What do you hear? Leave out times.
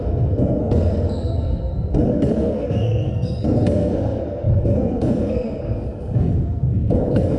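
Racketball rally on a squash court: a string of sharp hits as the ball comes off racquets, walls and floor, with short high squeaks of shoes on the wooden court floor, all echoing in the enclosed court.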